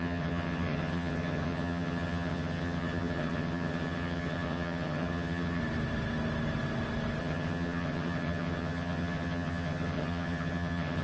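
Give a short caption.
1962 Hiller UH-12E helicopter's Lycoming VO-540 piston engine and rotors running steadily, heard from inside the open-bubble cockpit.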